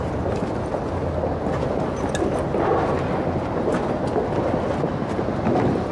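Footsteps on a pavement, a few faint scattered steps over a steady background noise of the street.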